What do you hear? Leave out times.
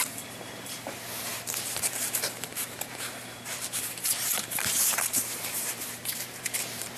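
Pokémon trading cards from a freshly opened booster pack being handled and sorted by hand: scattered short rustles and clicks of card stock, over a faint steady low hum.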